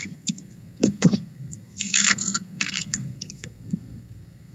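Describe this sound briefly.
Typing on a computer keyboard picked up by the call's microphone: irregular key clicks and short scratchy clusters, some loud, over a faint low hum.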